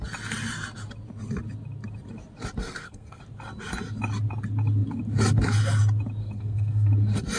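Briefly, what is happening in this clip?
Small knife cutting raw octopus tentacles on a miniature wooden cutting board.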